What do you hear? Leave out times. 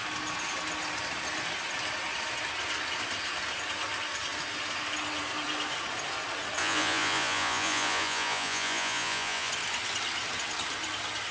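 Bachmann HO scale model train running on its track: the steady whir of the locomotive's electric motor and gears, with the wheels rolling on the rails.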